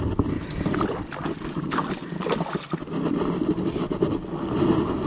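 A hooked golden perch (yellowbelly) splashing at the surface beside a kayak as it is brought in, with irregular splashes and small knocks.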